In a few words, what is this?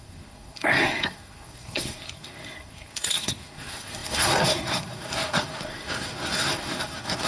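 ratchet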